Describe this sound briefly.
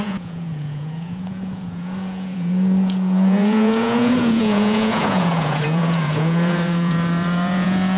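Rally car engines at full throttle on a gravel stage, one car after another, a VW Golf II first: each engine revs up and drops back with gear changes and lifts through the corner.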